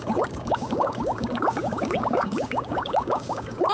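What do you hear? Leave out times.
Dry ice bubbling in water inside a jack-o'-lantern: a rapid, irregular run of gurgling bubbles, each rising a little in pitch. It is the dry ice turning straight into carbon dioxide gas as it takes heat from the water.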